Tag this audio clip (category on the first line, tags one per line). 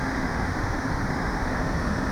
Soundscapes > Nature
natural-soundscape
sound-installation
field-recording
soundscape
nature
raspberry-pi
Dendrophone
artistic-intervention
data-to-sound
alice-holt-forest
phenological-recording
weather-data
modified-soundscape